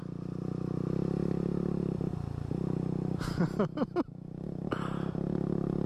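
Dirt bike engine idling steadily, with a short falling cry from a rider about three and a half seconds in.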